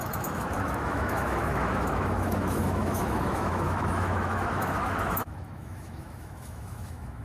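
A vehicle passing on the road beside the sidewalk, its tyre and engine noise swelling and then fading, cut off abruptly about five seconds in. After that, quieter street background with faint clicking from the dogs' leashes and tags.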